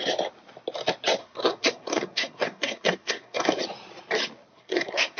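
Scissors cutting through thin cardboard in a quick run of short snips, about four a second, with a brief pause about four seconds in.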